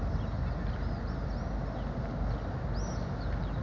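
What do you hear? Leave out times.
Steady low rumble of a passenger ferry's engines as it manoeuvres into its berth.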